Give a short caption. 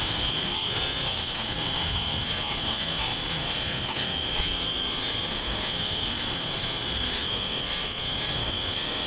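Night insect chorus.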